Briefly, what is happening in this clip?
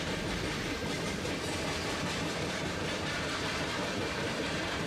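Freight train cars rolling past at steady speed, a continuous sound of steel wheels on the rails.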